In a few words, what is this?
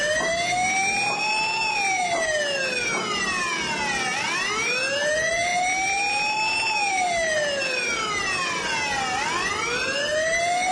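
siren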